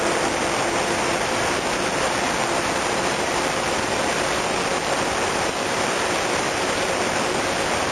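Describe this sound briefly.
Twin brushless electric motors and propellers of a Multiplex TwinStar II RC plane running steadily in flight, heard as two steady tones a little apart in pitch. Over them is a loud, even rush of wind and airflow on the onboard camera's microphone.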